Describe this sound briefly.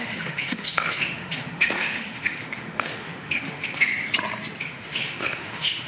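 Pickleball rally.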